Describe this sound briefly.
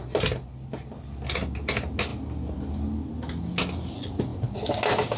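Sharp clicks and knocks of plastic and metal parts of a laser printer fuser assembly being worked by hand and set down on a table, coming in several short scattered clusters.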